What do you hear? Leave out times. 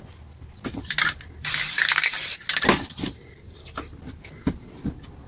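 Aerosol spray-paint can hissing in two or three short bursts.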